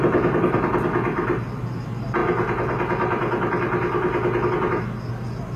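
Distant rapid automatic gunfire: a fast, even rattle of about nine shots a second in two long bursts, with a short break about one and a half seconds in and the firing stopping about five seconds in.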